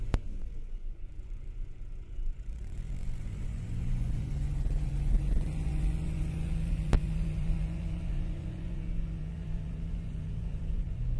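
Tractor diesel engines of a New Holland Mustang and a second tractor, hitched together for a tug-of-war. They run at a steady speed, rev up about three and a half seconds in, and hold high revs. Two sharp clicks are heard, one near the start and one past the middle.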